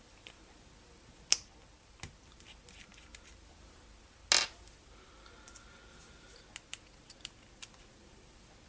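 A few sharp clicks and knocks of small objects being handled on a workbench: one about one and a half seconds in, the loudest about four and a half seconds in, then a quick run of light ticks near the end.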